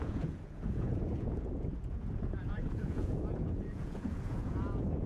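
Strong wind buffeting the microphone over a choppy sea, with water rushing and splashing around the boat.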